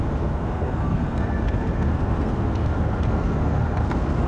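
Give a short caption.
Steady road and engine noise inside a moving car's cabin: an even low rumble with a few faint ticks.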